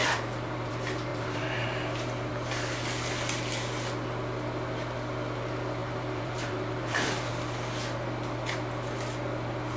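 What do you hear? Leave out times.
Liquid RedGard waterproofing membrane being brushed and rubbed over fiberglass mesh tape in a shower corner: a run of short, irregular rubbing and scraping strokes over a steady low hum.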